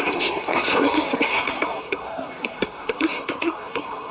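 Scattered light clicks and taps from a boxed plastic socket-set case being handled, with a sharper click about half a second in.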